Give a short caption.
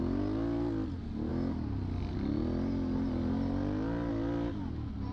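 Can-Am Renegade 1000 XXC ATV's V-twin engine running on a trail ride, its revs rising and falling again and again with the throttle.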